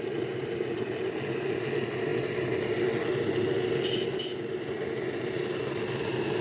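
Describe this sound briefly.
Homemade steam engine running steadily on a gas-fired boiler, driving a small generator that lights a bulb, with steam escaping around the pipework.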